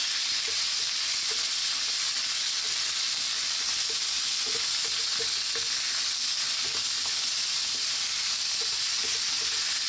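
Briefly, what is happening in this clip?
Cubed pork belly sautéing in hot oil in a wok with onion, garlic and ginger: a steady sizzle, with light, irregular knocks of a wooden spatula against the pan as it is stirred.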